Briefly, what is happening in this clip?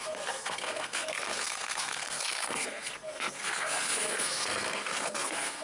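Cardboard mailer envelope being pulled open by hand: rustling, scraping and crackling of cardboard and packing.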